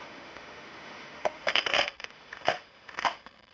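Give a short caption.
Handling of a Maglite flashlight's metal barrel and parts: light scattered clicks as the switch assembly is pushed into the barrel.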